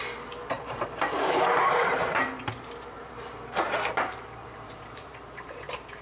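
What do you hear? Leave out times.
Scattered clinks and knocks of a wooden stirring stick and glassware against a glass coffee server, as brewed drip coffee is stirred and handled.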